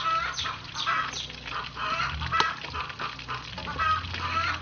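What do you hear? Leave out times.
Hot oil sizzling and bubbling around battered salmon fins deep-frying in a wok, with ducks quacking repeatedly over it.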